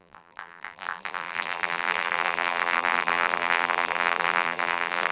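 Audience applauding: a few scattered claps at first, swelling within about two seconds into full, steady applause.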